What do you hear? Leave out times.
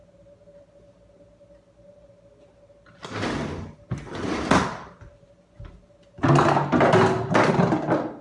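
A person moving about on a floor.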